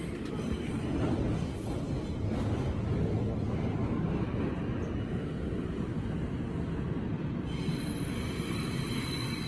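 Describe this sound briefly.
Bombardier R142 subway train running through a tunnel, heard from inside the car: a steady, loud rumble of wheels on the track.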